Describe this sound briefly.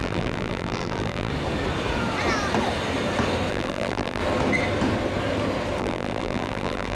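Vintage wooden passenger coaches rolling past at close range. Their wheels click irregularly over the rail joints, with short squeals and rattles from the bodies.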